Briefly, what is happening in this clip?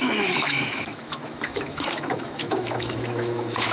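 Water splashing at the side of a boat as a released peacock bass is let go and kicks away.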